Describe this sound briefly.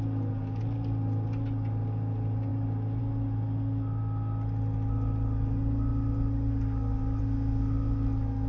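Bobcat T66 compact track loader's diesel engine running steadily under load, heard from inside the cab.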